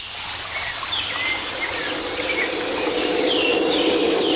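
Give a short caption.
Rainforest ambience: a steady high insect drone with scattered short falling calls.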